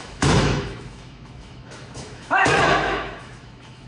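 Punches from boxing gloves smacking a trainer's focus mitts: one sharp smack about half a second in and another about two and a half seconds in, the second joined by a short shouted exhale.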